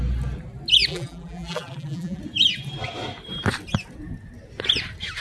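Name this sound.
budgerigar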